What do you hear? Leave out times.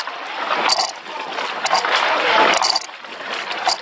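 Coxless four rowing shell under way.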